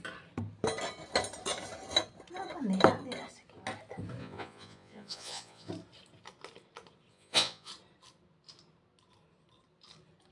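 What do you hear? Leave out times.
Small hard household objects clinking and rattling as they are handled.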